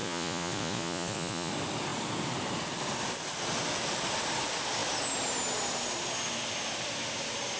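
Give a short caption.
Gas-turbine engine of a modified pulling tractor running with a loud, steady jet whine.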